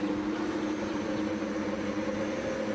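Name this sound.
drone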